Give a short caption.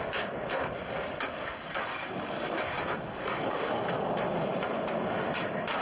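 Skateboard wheels rolling over rough concrete pavement: a steady gritty rumble with frequent sharp clacks.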